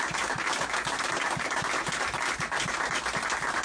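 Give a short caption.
A group of people applauding: scattered claps begin a moment in and quickly fill out into steady, dense clapping.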